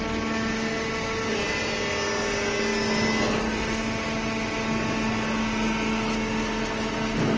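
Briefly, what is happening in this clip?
Hydraulic waste-paper baler's power unit running.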